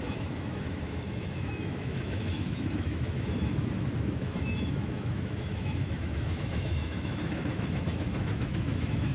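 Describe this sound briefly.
Freight train cars rolling past at speed, a steady rumble with the wheels clicking over rail joints.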